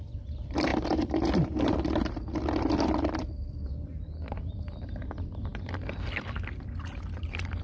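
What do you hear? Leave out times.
Hands sloshing a handful of large apple snails through a shallow muddy puddle: water splashing and swishing with shells knocking together, in irregular bursts.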